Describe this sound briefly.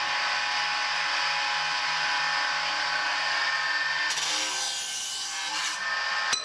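Homemade abrasive chop saw cutting steel tube, the cut-off wheel running under load with a loud, steady grinding whine.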